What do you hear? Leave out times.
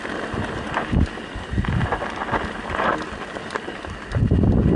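Wind buffeting the microphone during a mountain bike ride on a dirt trail, with scattered knocks and rattles from the bike.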